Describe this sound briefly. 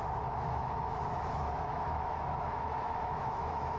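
Cabin noise of a Thomson–East Coast Line MRT train running between stations: a steady low rumble with a constant whine from the drive.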